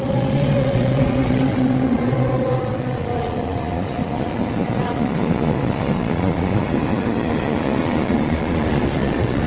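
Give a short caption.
BL class diesel-electric freight locomotive sounding its multi-note horn.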